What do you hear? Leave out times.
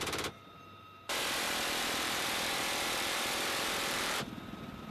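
Helicopter door-mounted machine gun firing.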